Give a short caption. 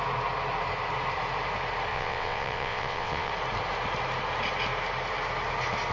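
Model diesel locomotives pulling a hopper train, their onboard sound units giving a steady diesel-engine drone over the running hum of the models on the track.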